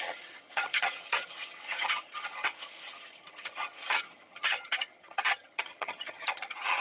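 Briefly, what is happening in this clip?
Metal handling of a folding stainless-steel camping gas stove: repeated clicks, rattles and scrapes as its legs and panels are unfolded and set on a wooden tabletop.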